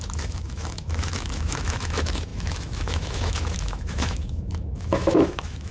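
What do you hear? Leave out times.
Plastic courier mailer bag crinkling and tearing as it is handled and ripped open by hand, with a few sharp loud crackles along the way.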